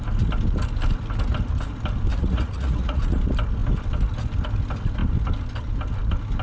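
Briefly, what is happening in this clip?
Wind noise on the microphone as a bicycle dog trailer rolls along pavement, with a steady low rush and a busy rattle of small knocks from the trailer over the road surface.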